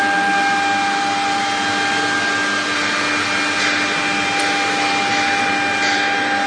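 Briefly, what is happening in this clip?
Steady machine hum with several held whining tones from the powered-up desktop CNC engraving machine and its control gear standing idle.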